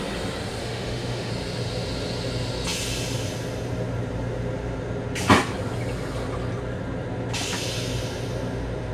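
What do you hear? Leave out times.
Steady running hum of a Long Island Rail Road M7 railcar, heard inside its small restroom.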